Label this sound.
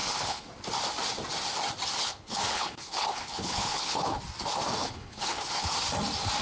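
screed bar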